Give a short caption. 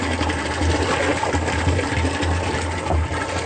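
Water from a pump's delivery hose gushing and splashing steadily into a water tank: the electric pump motor has switched on because the float switch has tipped down to the low-level position.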